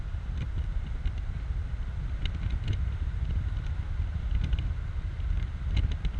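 Open-top 2004 BMW Z4 roadster driving at road speed: a steady heavy rumble of wind buffeting the microphone and road noise, with scattered light clicks.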